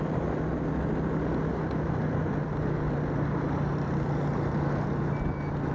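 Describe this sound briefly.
Motorcycle engine running steadily at riding speed under heavy wind noise on a helmet-mounted microphone, with the noise of surrounding road traffic.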